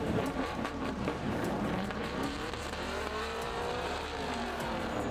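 Pickup truck engine revving hard on an autocross run. Its pitch climbs and then drops around the middle as the truck accelerates and lifts between cones.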